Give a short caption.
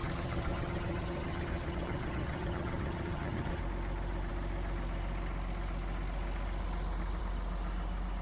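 Case diesel tractor engine idling steadily with the tractor standing still.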